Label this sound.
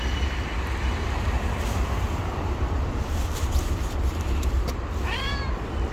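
cat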